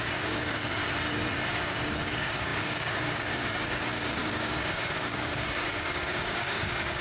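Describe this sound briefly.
Electric drill spinning a wire brush against metal, scrubbing steadily.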